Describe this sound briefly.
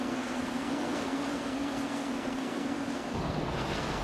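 Single 200 hp outboard motors on center-console boats running at speed through rough inlet water, with the hiss of spray and wind.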